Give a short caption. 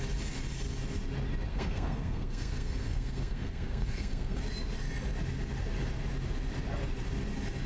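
Coal train of aluminium coal cars rolling past close by: a steady heavy rumble of steel wheels on the rails.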